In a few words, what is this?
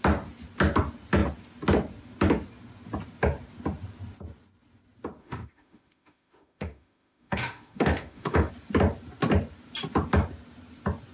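kitchen cabinet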